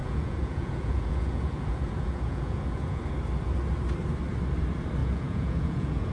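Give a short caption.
Steady in-flight cabin noise of a Boeing 777-300ER airliner: a deep rumble of engines and airflow with a hiss on top.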